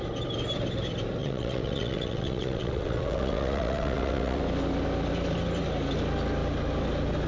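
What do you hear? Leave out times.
Dune buggy engine running loud and steady as it drives over a sandy trail, recorded from on board.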